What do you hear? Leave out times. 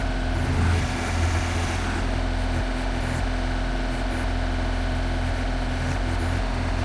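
Takeuchi TB235-2 mini excavator's diesel engine running steadily as the machine digs out a tree stump.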